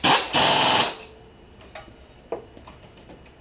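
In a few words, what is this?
milling machine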